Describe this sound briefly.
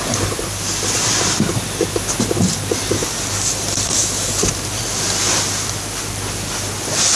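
Light handling noise from a picture card held up close to a phone.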